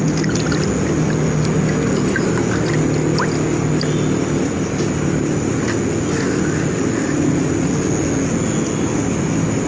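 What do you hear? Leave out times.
Steady low motor-like hum under a constant high, thin insect drone of night insects, with a few faint clicks.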